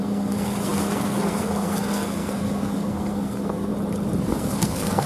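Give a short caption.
A ship's engine humming steadily at one low pitch.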